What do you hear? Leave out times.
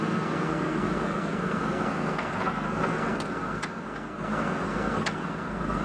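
JCB 3DX backhoe loader's diesel engine running continuously while the backhoe digs, rising and falling with the hydraulic load, with a steady high whine over it. A few short knocks come from the bucket and arm working the soil.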